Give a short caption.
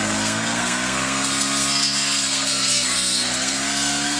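Petrol brush cutter (strimmer) fitted with a three-tooth cutting blade, its engine running loud and high while cutting dry weeds.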